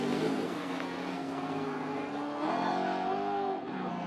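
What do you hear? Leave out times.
Drag race cars at the starting line, their engines revving up and down in short stabs.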